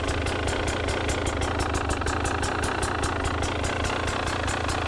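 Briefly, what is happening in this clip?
Husqvarna TE 300 PRO two-stroke enduro motorcycle engine idling steadily.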